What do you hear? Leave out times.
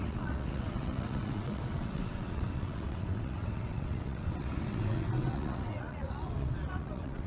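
Busy city street ambience: a steady rumble of road traffic with passers-by talking.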